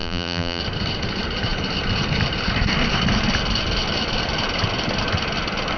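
5-inch gauge coal-fired Simplex live-steam locomotive running along the track, a steady mechanical run with many small low knocks and a high hiss throughout.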